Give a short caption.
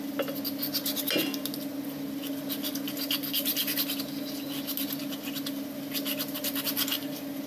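Fingers rubbing and scraping the wet skin of a silver pomfret, heard as scattered short scratchy rasps.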